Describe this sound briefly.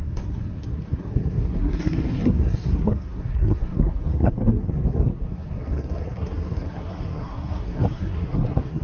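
Wind buffeting the microphone with a steady low rumble, with people talking faintly in the background.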